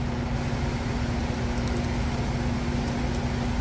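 Steady machine hum with one constant low tone over an even hiss.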